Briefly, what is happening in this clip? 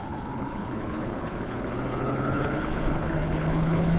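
Lyric Graffiti electric bike's motor whining, rising in pitch in two climbs as the bike pulls away and gathers speed. Wind and tyre noise grow steadily louder underneath.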